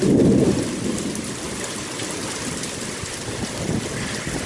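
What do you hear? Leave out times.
Heavy rain falling steadily in a thunderstorm.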